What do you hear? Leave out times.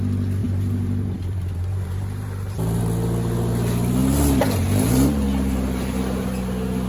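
Lifted off-road pickup truck's engine working under load while rock crawling.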